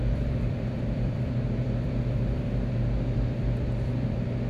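Steady low machine hum with a constant pitch and no breaks, like a shop fan or air-conditioning unit running. The hand-taping of the wiring harness makes no sound that stands out above it.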